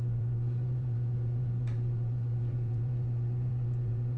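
Steady low electrical hum, one unchanging tone, with a faint click about one and a half seconds in.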